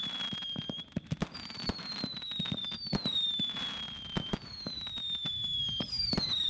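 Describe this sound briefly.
Fireworks barrage.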